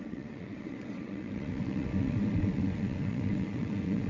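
Electric blower fan of an inflatable bounce house running with a steady hum, getting gradually louder.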